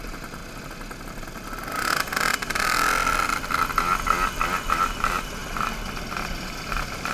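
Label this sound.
moped engine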